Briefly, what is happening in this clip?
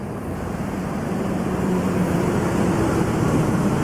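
City street ambience: traffic and motor engines running.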